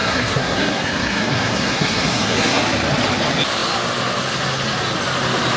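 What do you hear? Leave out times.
Roadside traffic: a heavy vehicle's engine running steadily, with people talking in the background.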